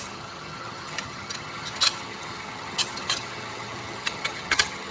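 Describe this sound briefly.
Small steel bolts clinking and tapping against each other and on metal as they are handled and counted out: the long bolts for the clutch cover of a Honda Wave RSX 110 engine. The clicks come irregularly, some in quick clusters.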